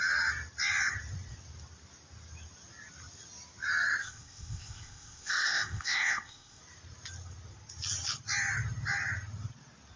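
Crows cawing repeatedly, short calls mostly in pairs about half a second apart. A couple of sharp clicks come a little past the middle, over a low rumble.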